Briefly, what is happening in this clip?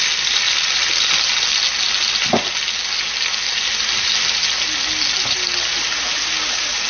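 Chopped peppers and chillies sizzling in hot oil in a frying pan while ketchup and sauces are stirred in with a silicone spoon.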